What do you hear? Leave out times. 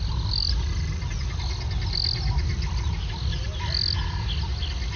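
Dawn chorus of birds and insects around a bush waterhole: many short high chirps.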